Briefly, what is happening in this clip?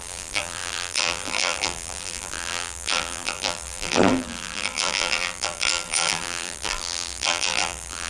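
Socket ratchet clicking in uneven strokes as it turns the adjusting screw of an engine hoist's load leveler, tilting the hanging engine.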